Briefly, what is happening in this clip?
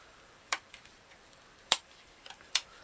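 Hugafon Guardian A1 polycarbonate and TPU phone case being pried apart at the sides: six sharp plastic clicks and snaps spread through a quiet stretch.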